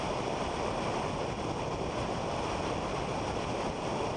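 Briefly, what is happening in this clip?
Steady wind and road noise of a car at speed on a race track, picked up by a camera mounted on the car.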